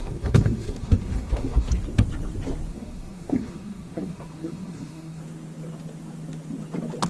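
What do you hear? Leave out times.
Handling a freshly landed tailor and its lure in a small boat.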